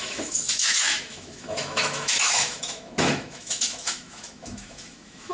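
Packing tape being pulled off its roll in several short rasping bursts, with a sharp knock a little past two and a half seconds in.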